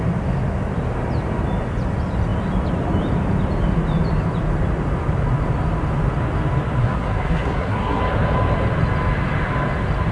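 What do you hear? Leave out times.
Airliner jet engines running: a steady low rumble with a steady whine on top.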